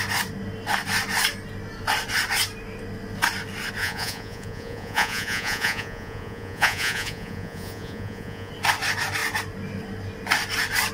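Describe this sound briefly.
Kitchen knife slicing tomato on a wooden cutting board.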